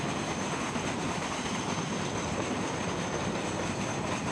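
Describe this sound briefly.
Container freight wagons rolling past close by: a steady loud rumble of steel wheels on the rails with clickety-clack over the joints and a thin, steady, high squeal from the wheels.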